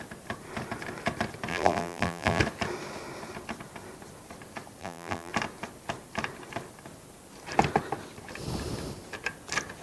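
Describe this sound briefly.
Small hand screwdriver driving screws into a radio transmitter's plastic gimbal mount: irregular light clicks, ticks and scrapes of metal on plastic, with a few sharper knocks.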